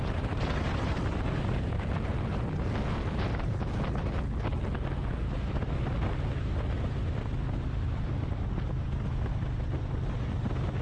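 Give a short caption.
Wind rushing loudly over the microphone of a motorcycle at road speed, over the steady low hum of the motorcycle's engine.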